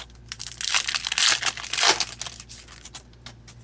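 Foil wrapper of an O-Pee-Chee Platinum hockey card pack torn open and crinkled in a run of noisy rustles, loudest about two seconds in, followed by light clicks as the cards are handled.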